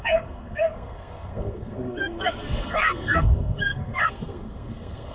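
Pack of Italian hounds (segugi) giving tongue on a hare's trail: a string of short, high yelps and barks in irregular bunches.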